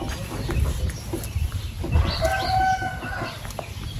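A rooster crows once about two seconds in: one held call lasting about a second, over a low rumble.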